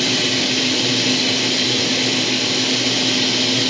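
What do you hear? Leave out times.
N-scale model freight train running: a steady whir of the small locomotive motors and wheels on the track.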